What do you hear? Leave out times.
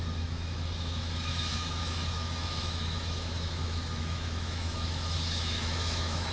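Embraer 170 regional jet's twin turbofans running at taxi power: a steady low rumble under a high, thin whine.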